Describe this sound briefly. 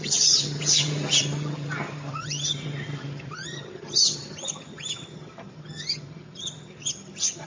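High-pitched animal calls.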